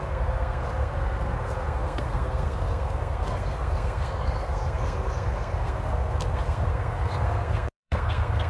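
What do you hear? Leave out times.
Steady outdoor background at a field edge.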